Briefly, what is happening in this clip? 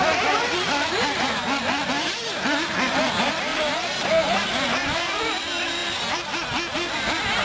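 Several radio-controlled racing buggies' small engines running hard around the track together, their overlapping high-pitched whines rising and falling constantly as they accelerate and back off through the corners.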